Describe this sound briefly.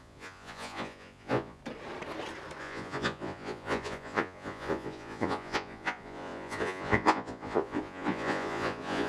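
A cardboard box being handled and opened: irregular scraping, rubbing and sharp clicks of cardboard flaps and packaging, continuing throughout.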